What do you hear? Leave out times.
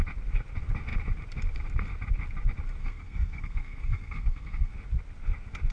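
Mountain bike ridden over a bumpy dirt forest trail, heard from a camera on the rider: a steady rumble of wind on the microphone and trail vibration, with many small clicks and rattles from the bike.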